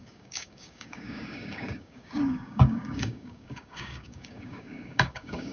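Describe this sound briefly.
Scissors snipping paper in short irregular cuts, with paper rustling between them as small scraps are handled.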